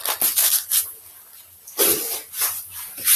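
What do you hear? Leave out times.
Irregular rustling, scraping and handling noises as a boxing glove is pulled onto a hand and worked into place.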